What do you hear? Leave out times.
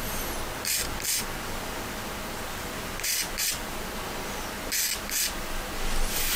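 Charcoal stick scratching on drawing paper in short strokes, in small groups.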